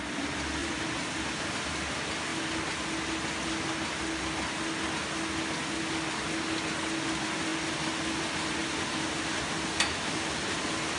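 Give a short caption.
Muller Martini Bravo Plus saddle stitcher running: a continuous, even mechanical whir with a steady hum and an occasional click.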